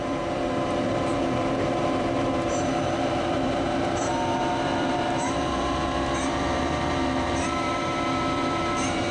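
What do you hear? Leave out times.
Makino A51 horizontal machining center spindle commanded to 5,000 rpm, running over a steady machine hum.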